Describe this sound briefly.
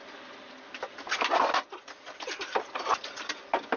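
Pine panels and rails being handled and pushed together during a glued assembly, with irregular wooden knocks, scrapes and rubbing.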